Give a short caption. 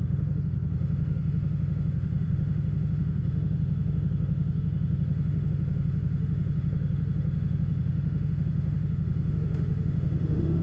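Harley-Davidson Street Rod's 750 cc V-twin engine running under way, picked up by the rider's chest-mounted camera.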